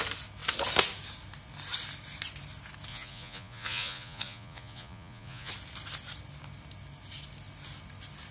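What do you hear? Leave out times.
Thick wallpaper sample book being handled and its pages turned.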